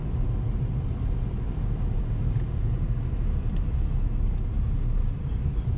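Lada Niva Travel's 1.7-litre four-cylinder petrol engine and drivetrain, heard from inside the cabin as a steady low rumble while it drives slowly over a snow-covered road.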